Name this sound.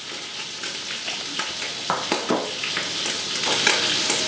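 frying pan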